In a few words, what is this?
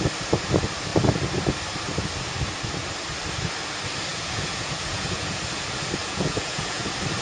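wind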